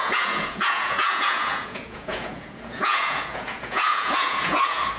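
Five-week-old F1 Sheepadoodle puppies yipping and barking, a string of short, sharp puppy barks coming one after another.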